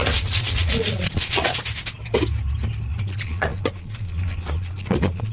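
Scratchy strokes of a soft broom sweeping a concrete floor, quick and close together in the first second, then scattered single strokes, over a steady low hum.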